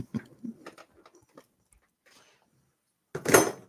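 Light clicks and knocks of pens and other small items being handled and rattled in a desk drawer, thinning out after about a second and a half. A short breathy sound comes near the end.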